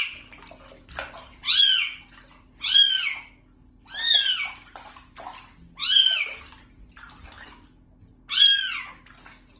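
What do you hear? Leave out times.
Kitten mewing in distress while being bathed.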